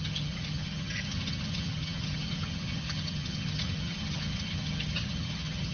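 Shredded-potato patties sizzling in oil in a skillet, with scattered small crackles over a steady low hum. A single sharp knock near the end.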